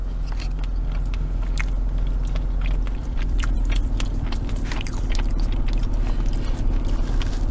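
Chewing and biting with many small mouth clicks, from someone eating spaghetti in marinara sauce. A plastic fork scrapes in a plastic takeout tray as noodles are twirled, and a large forkful is bitten near the end.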